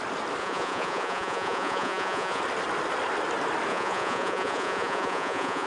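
Shallow seawater washing and lapping over a rocky shore, a steady rush of water with no distinct splashes standing out.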